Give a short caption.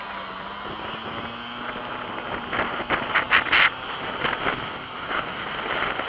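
Steady rush of wind and road noise on a cyclist's camera microphone.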